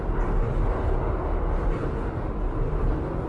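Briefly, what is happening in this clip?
New York City subway train running, a steady low rumble of the car on the rails.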